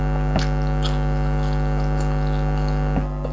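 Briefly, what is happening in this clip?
Air conditioner running with a steady hum made of several fixed tones. Over it come close mouth sounds of chewing and biting as fried round scad and rice are eaten by hand.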